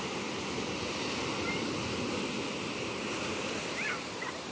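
Sea surf breaking and foamy water rushing in the shallows, a steady loud rush.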